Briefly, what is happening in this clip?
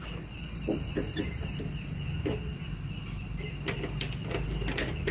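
Small sharp metallic clicks and scratches from a makeshift pick, a strip of light-gauge steel, being worked in a car roof-rack lock.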